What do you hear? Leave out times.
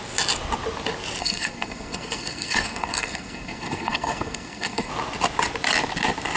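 Cardboard trading-card hanger box being pried and torn open by hand.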